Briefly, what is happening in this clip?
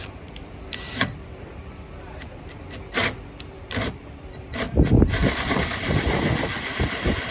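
Cordless drill turning a 1-inch hole saw into a boat's gel-coated fiberglass deck.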